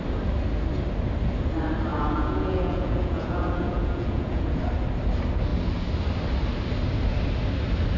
Ostbahnhof - Underground
Underground system at Berlin Ostbahnhof. Aporee Workshop CTM.
Berlin, Germany, 2 February 2010, ~16:00